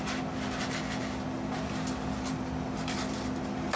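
A steady low hum with a few faint clicks and rustles of laundry being loaded and detergent handled at an open top-loading washing machine.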